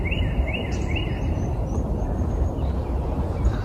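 A small bird giving a run of short repeated chirps, about two a second, that stop about one and a half seconds in, over steady low outdoor background noise.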